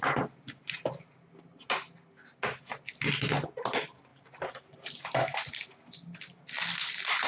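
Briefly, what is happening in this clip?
Foil trading-card pack wrappers being torn open and crumpled by hand, with cards handled in between: irregular bursts of crinkling and rustling.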